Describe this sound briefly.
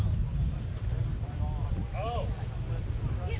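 Outdoor ambience: a steady low rumble with faint voices of people talking in the background now and then.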